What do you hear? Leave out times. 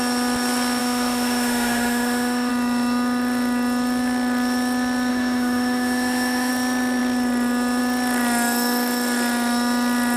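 Nitro glow engine and rotor of a Raptor 90 SE radio-controlled helicopter with an Agusta A109 scale body, running at a steady pitch in the hover.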